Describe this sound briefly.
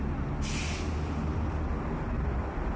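Low, steady city street rumble.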